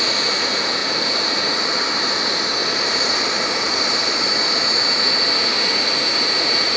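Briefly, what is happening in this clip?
A flowerpot furnace under a hair dryer's air blast.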